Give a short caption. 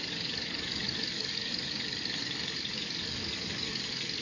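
Toilet paper production line running.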